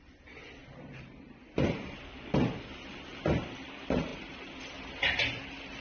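Hammering in a workshop: a series of sharp knocks about one a second, beginning about one and a half seconds in, over a steady background noise.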